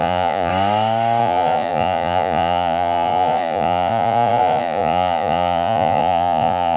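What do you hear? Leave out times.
Stihl two-stroke chainsaw running at high revs while ripping a log lengthwise, its engine note dipping under the load of the cut and picking back up over and over.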